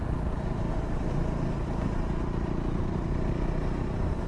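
KTM Duke 390's single-cylinder engine running steadily as the motorcycle cruises at about 50 km/h, with wind rushing over the microphone.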